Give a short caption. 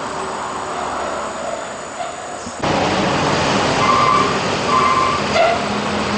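Road traffic: vehicles passing.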